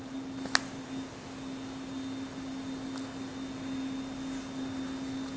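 A faint steady hum, with one sharp click a little under half a second in and a fainter click about two and a half seconds in.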